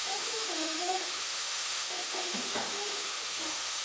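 Chicken pieces sizzling as they fry in a kadai, a steady hiss, while a metal spoon stirs them. There are a couple of sharp knocks of spoon on pan about two and a half seconds in.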